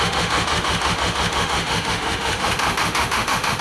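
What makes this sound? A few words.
tractor engine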